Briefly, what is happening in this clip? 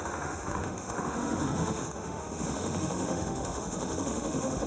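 Vermeer FT300 stump grinder running under load, its toothed cutter wheel chewing into a stump and soil over the steady noise of its engine. The loudness swells and dips slightly as the wheel bites.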